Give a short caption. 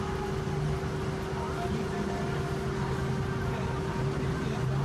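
A steady mechanical hum with one constant mid-pitched tone over a low rumble, with faint, indistinct voices in the background.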